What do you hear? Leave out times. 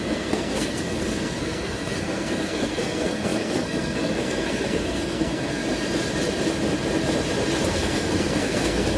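Freight cars of a long train rolling past on steel wheels: a steady loud rumble with clacking over the rail joints, and a faint high wheel squeal.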